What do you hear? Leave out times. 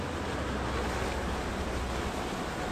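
A 62-foot sportfish yacht running past at speed.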